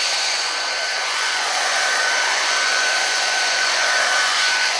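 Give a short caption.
CV1981 heat gun blowing a steady stream of hot air, with a thin, steady whine over the hiss, while shrinking a heat-shrink moulded boot down onto a cable.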